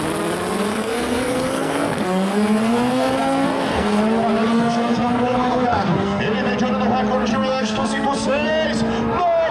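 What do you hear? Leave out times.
Turbocharged Volkswagen Gol drag racing car engines.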